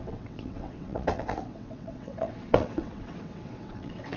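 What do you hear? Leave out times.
German Shepherd chewing and gnawing on a bone: irregular clicks and cracks of teeth on the bone.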